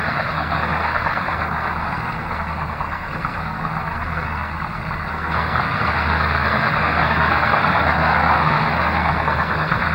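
Fairey Rotodyne hovering low, its tip-jet-driven rotor and two Napier Eland turboprops running: a steady, loud rushing engine noise over a low hum. It grows louder about halfway through.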